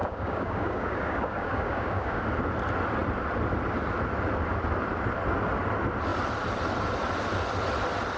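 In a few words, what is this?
train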